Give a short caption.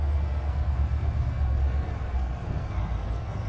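Diesel freight train approaching and drawing alongside.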